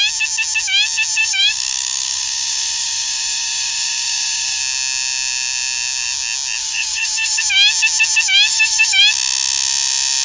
Soundscapes > Nature
Recorded in Chiang Rai, Thailand. 2015. With recorder Sony PCM D50 <3.